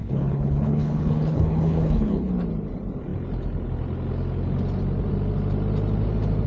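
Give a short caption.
A 4x4 jeep's engine running as it drives over rough, sandy ground.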